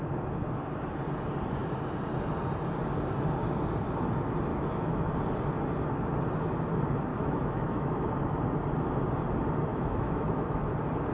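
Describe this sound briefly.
Steady road noise inside a moving car's cabin: tyres on asphalt and the engine's low hum at road speed.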